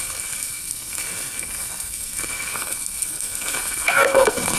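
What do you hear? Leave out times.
Frying-pan sizzle under a lavash round filled with fried minced meat and grated cheese, a steady hiss.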